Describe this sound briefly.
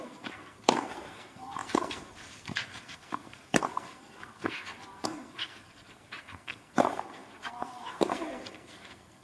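A long clay-court tennis rally.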